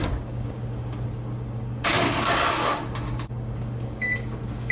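Cake pan going into an electric range's oven and the oven door shutting, a clatter about two seconds in, then two short high beeps from the range's touchpad as its buttons are pressed near the end. A low steady hum runs underneath.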